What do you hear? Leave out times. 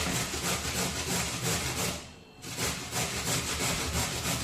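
A carrot being grated on a metal box grater: quick rasping strokes.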